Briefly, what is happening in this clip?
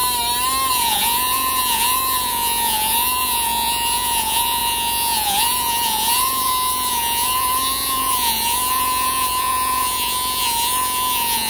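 Central Pneumatic composite air die grinder.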